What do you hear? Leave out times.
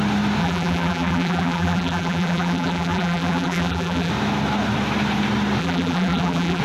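Heavy construction vehicle's diesel engine running at a steady idle, with a constant low hum.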